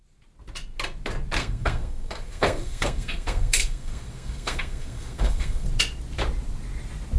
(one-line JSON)
{"title": "naar boven onder de molenkap zonder te malen - over molentermen als zwichten", "date": "2011-07-09 14:55:00", "description": "molentermen in de nederlandse taal", "latitude": "52.15", "longitude": "4.44", "altitude": "1", "timezone": "Europe/Amsterdam"}